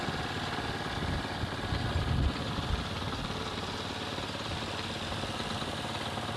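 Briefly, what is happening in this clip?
An engine idling steadily with an even mechanical hum.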